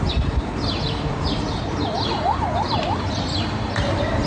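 Small birds chirping, a quick falling chirp about twice a second, with a faint emergency siren wailing rapidly up and down for about a second midway.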